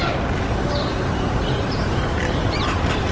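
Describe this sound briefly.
Birds chirping outdoors: short calls and quick up-and-down chirps scattered through, over a steady low background rumble.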